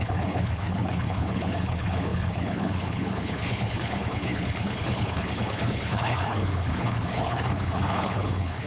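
Ford Y-block V8 of a 1964 F250 idling steadily with its choke butterflies closed, while its two-barrel carburetor is set to bring the idle down.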